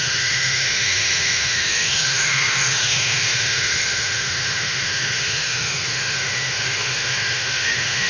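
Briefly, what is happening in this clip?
Heli-Max Novus CX coaxial micro RC helicopter in flight.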